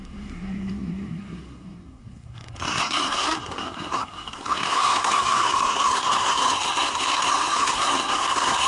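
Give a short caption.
Plastic toy vehicles pushed by hand over rough wooden logs, their wheels making a grinding scrape on the wood in several stretches broken by short pauses.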